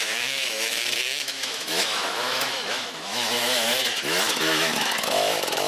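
Enduro motorcycle engines revving hard under load on a steep dirt climb, the pitch rising and falling again and again as the throttle is worked and the rear wheel spins.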